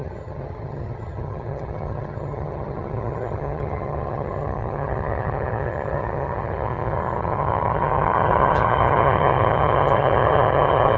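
Jet airliner's engines on a distant runway: a rushing roar that builds steadily and grows clearly louder about seven and a half seconds in, with a faint high whine over it.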